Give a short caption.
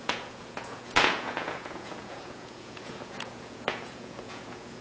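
A cat chewing and batting a small plastic toy on a tile floor: a few sharp clicks and knocks of hard plastic.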